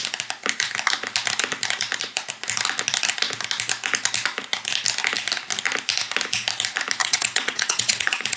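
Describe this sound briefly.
Fast touch-typing on a custom mechanical keyboard: a dense, steady run of keystroke clacks with a creamy-ish clack.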